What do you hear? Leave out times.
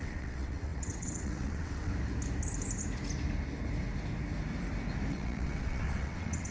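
Regional train approaching on a curve, a low steady rumble growing slightly louder as it nears. Short high bird chirps come several times above it.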